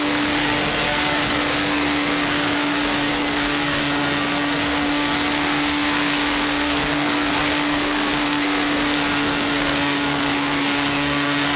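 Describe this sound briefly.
Radio-controlled model airplane's motor and propeller running steadily in flight, heard from on board: one steady droning tone, dipping slightly in pitch now and then, over loud rushing wind and vibration noise.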